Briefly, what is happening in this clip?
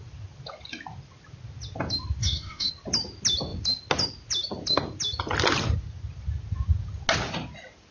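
A songbird singing two bouts of quick, high, repeated falling notes, with a few sharp clicks between the bouts.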